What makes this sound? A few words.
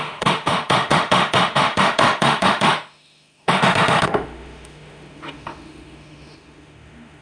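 metal tapping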